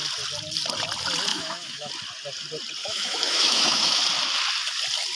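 Water splashing and trickling while a wet fishing net is handled to pick out the catch, with low voices talking.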